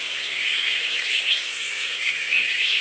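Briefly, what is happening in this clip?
Many birds chirping and calling at once: a dense, continuous chorus of short chirps, whistles and quick sweeps over a steady hiss.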